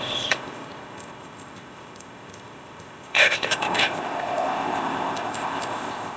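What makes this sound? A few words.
bird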